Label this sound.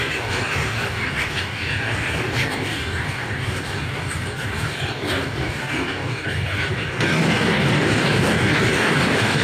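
train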